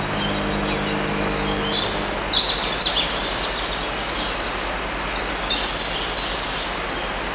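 A small songbird singing a long run of more than a dozen short, falling notes, about three a second, starting about two and a half seconds in.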